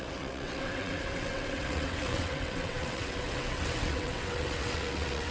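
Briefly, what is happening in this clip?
Inside a moving Moscow metro car of the 81-717/714 'nomernoy' type: steady rumble of wheels on rail.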